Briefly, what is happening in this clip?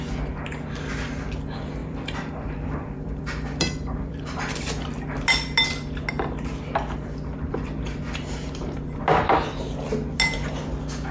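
Spoons and other cutlery clinking against bowls and dishes while eating: scattered light clinks with a few sharper, briefly ringing ones, over a faint steady hum.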